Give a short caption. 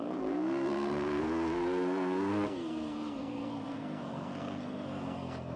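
Dirt bike engine, heard close up from a camera on the bike, revving hard and easing off again and again as the rider accelerates and backs off the throttle around a motocross track, its pitch climbing and dropping several times.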